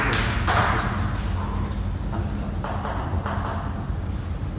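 A few faint, sharp ticks of a table tennis ball bouncing, heard over quiet sports-hall room tone, as the hall noise dies away in the first second.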